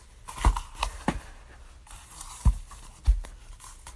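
Cardboard firework cones being set down one after another on a hard surface: about five dull knocks, with paper rustling from handling between them.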